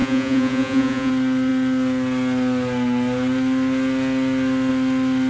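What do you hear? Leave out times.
Rotax 800 E-TEC two-stroke twin snowmobile engine on a dyno, running roughly at low revs.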